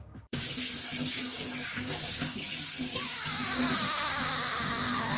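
Water running or splashing, a steady rushing noise that starts abruptly about half a second in.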